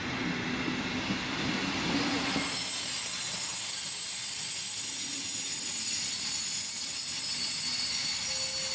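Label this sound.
train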